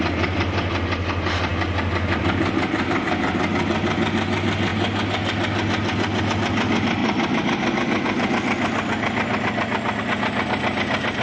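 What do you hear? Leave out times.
Diesel locomotive engine running close by with a steady low drone and a fast, even throb.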